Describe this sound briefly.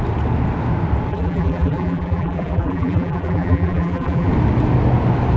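Steady rumble of traffic crossing a highway bridge.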